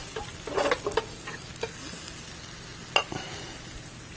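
Pappardelle, shrimp and vegetables sizzling faintly in a hot saute pan with white wine, stirred and tossed with metal tongs. Scattered clicks of the tongs against the pan, the sharpest about three seconds in.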